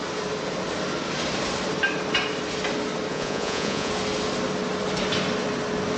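Steady din of coffee-roasting machinery with a held hum. A few sharp metallic clanks come about two seconds in and twice more later.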